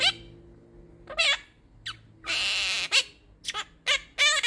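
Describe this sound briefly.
Quaker parrot (monk parakeet) talking and chattering in a run of short, squeaky mimicked words, among them "baby".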